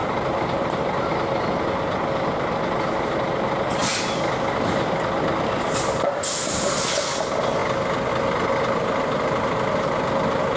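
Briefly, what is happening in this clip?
Heavy trucks' diesel engines running steadily at idle.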